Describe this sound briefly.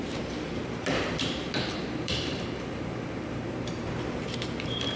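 A few sharp clicks and taps over a steady low hum.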